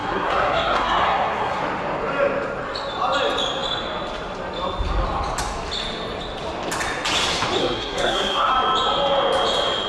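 Épée fencers' footwork on the piste: thuds of stamps and advances with a few sharp clicks, over the voices of a crowded, echoing hall.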